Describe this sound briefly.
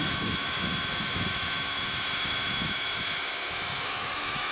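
Large scale RC Westland Lynx helicopter spooling up on the ground: a whine of several tones rising steadily in pitch and growing louder as the main and tail rotors gather speed before take-off.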